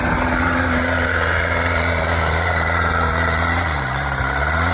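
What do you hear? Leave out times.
Engine of a TRACKER all-terrain vehicle running steadily as it drives over snow.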